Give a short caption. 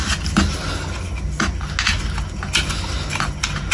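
Light metal clicks and scrapes of a small hand driver turning loose screws out of a servo motor's housing.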